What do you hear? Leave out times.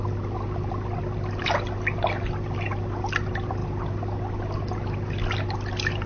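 Water trickling and bubbling, with short bubbly splashes now and then over a steady low hum.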